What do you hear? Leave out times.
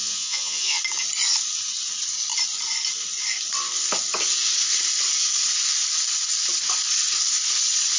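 Sliced onions, chillies and minced garlic sizzling in hot oil in a metal wok while a metal spoon stirs them, scraping and clicking against the pan.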